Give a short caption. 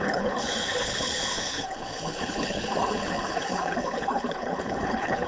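Scuba diver breathing through a demand regulator underwater.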